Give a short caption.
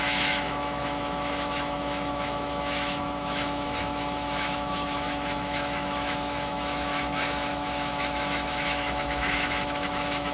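Sanding: quick, irregular rubbing strokes over a steady motor hum.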